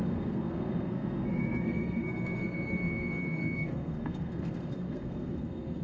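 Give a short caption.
Road and engine noise of a car driving, heard from inside the cabin.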